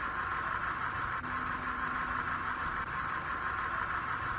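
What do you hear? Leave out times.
A steady hiss, even in loudness.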